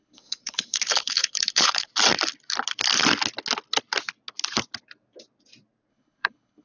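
Foil wrapper of a trading-card pack crinkling and tearing as it is ripped open, a dense run of crackles lasting about four seconds, then a few light clicks as the cards are taken out and handled.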